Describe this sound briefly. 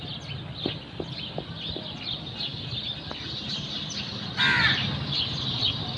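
Many birds chirping in the trees, a dense steady chatter.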